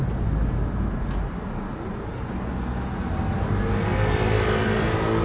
Berlin: Vermessungspunkt Friedelstraße / Maybachufer - Klangvermessung Kreuzkölln ::: 06.12.2011 ::: 15:41
Berlin, Germany, 6 December 2011, 15:41